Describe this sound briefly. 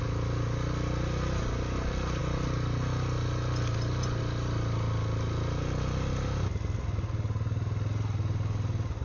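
Motorcycle engine running steadily under way.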